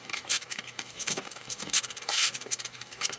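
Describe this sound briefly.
Steel tile trowel scraping and spreading thinset mortar over the floor in quick, repeated strokes.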